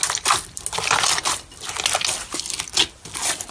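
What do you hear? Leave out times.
Clear slime being kneaded and squeezed by hand with white granules worked into it.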